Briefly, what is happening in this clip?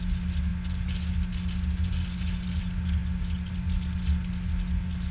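Boat's outboard motor running at a steady cruising speed while the boat is underway, a constant hum over a rumbling low end that does not change in pitch.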